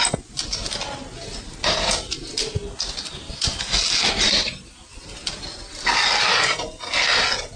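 A spoon stirring and scraping thick nopal mole against the inside of a pot, in repeated swells of scraping with a few sharp clicks.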